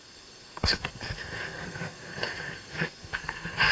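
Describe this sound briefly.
Helmet camera and its mount being knocked and handled.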